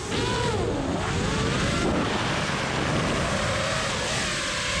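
FPV quadcopter's brushless motors and propellers whining over rushing wind noise. The pitch dips and rises with the throttle in the first couple of seconds, then holds steadier.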